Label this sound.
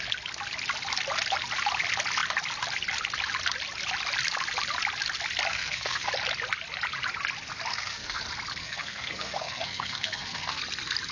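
water feature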